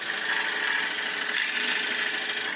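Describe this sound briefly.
Turning tool cutting the bottom of a spinning ambrosia maple bowl blank on a wood lathe. A few sharp ticks as the tool touches the wood.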